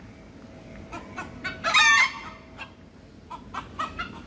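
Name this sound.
rooster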